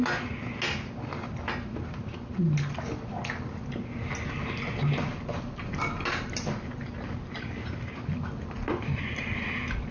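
Steel knife and fork clinking and scraping on a ceramic plate as steak is cut, in scattered sharp clicks with a few short scrapes.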